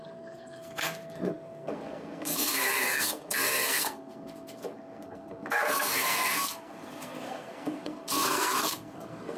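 Spraying hiss in five short bursts of about a second each, with a faint steady hum between them.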